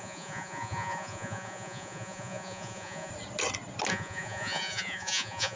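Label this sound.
rooster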